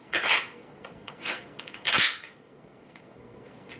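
Sharp metallic clicks of a semi-automatic pistol being handled during a magazine change: one click about half a second in, a faint one near the middle, and the loudest snap just after two seconds as the slide is run forward.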